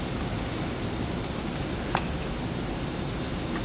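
Two faint, sharp clicks about two seconds apart over a steady low hiss. They come from an Allen key on the Allen screws of a Brother RH-9800 buttonhole sewing machine as the screws are tightened to fix the needle bar height.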